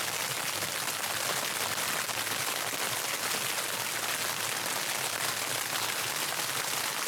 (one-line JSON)
{"title": "Wollombi NSW, Australia - Rain under the tent canopy", "date": "2014-11-16 07:30:00", "latitude": "-32.94", "longitude": "151.14", "altitude": "99", "timezone": "Australia/Sydney"}